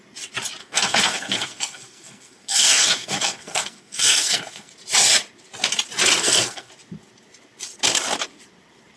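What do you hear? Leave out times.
Hands handling the Work Sharp sharpener's plastic belt guide and the paper beneath it, with the motor off.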